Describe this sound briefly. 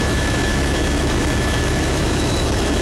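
Helicopter in flight heard from inside the cabin: a loud, steady engine and rotor din with a steady high whine over it.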